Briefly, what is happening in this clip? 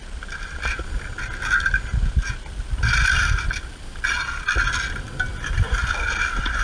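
Underwater scuba breathing heard through a camera housing.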